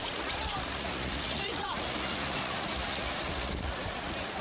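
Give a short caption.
Small waves breaking and washing in shallow surf close to the microphone, with wind buffeting the microphone.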